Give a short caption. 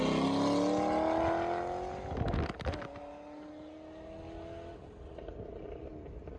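2007 Corvette Z06's 7.0-litre LS7 V8 through a Corsa Extreme axle-back exhaust and H-pipe, accelerating hard with the pitch rising steadily.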